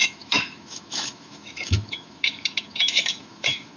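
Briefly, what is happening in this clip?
Steel wrench clinking on the nut of a turbocharger's V-band clamp as the clamp is worked tight around the turbine housing: runs of quick metallic clicks and clinks, broken by a few dull knocks.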